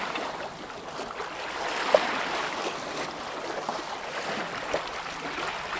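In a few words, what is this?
bow wave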